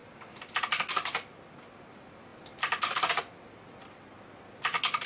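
Computer keyboard typing in short bursts of quick keystrokes: three bursts of about half a second each, roughly two seconds apart, and a brief fourth one near the end.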